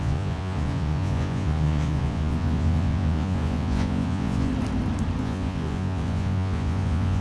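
Steady rain falling on wet branches and ground, with a rush of river water and scattered drips. Underneath runs a low steady drone of idling diesel locomotive engines.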